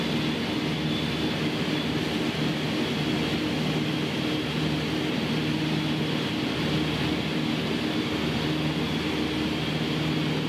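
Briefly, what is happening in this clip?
Twin piston engines and propellers of a light twin-engine aircraft running steadily in flight, heard inside the cockpit: a steady hum with a thin high whine over a hiss of airflow.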